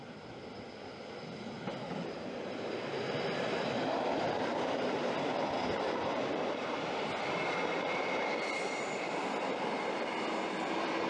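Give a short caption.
Red Rhaetian Railway electric train rolling past close by at low speed.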